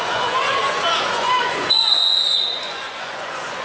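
Spectators shouting and chattering, then about two seconds in a referee's whistle gives one high, steady blast of about a second, and the crowd noise falls away.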